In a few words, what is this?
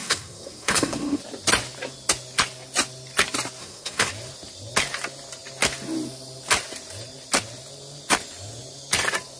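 tool strikes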